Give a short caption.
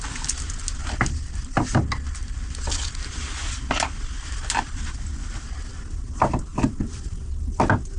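Stones clacking and scraping as they are set by hand onto a dry-stone wall: irregular sharp knocks, a few louder ones, over a steady low rumble.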